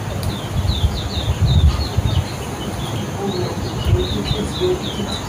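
A small bird singing a fast run of short, high, downslurred chirps, with irregular low rumbling on the microphone.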